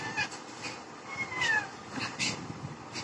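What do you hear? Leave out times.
Rose-ringed parakeet calling: about four short calls that rise and fall in pitch, mixed with several short, harsh, noisy squawks.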